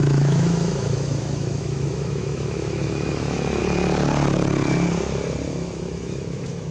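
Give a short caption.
Motor traffic passing: a steady rumble that swells and fades several times as vehicles go by.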